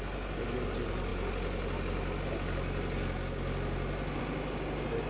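Diesel engine of a JCB backhoe loader running steadily as it loads soil.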